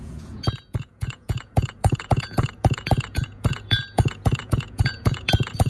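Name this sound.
utensil clinking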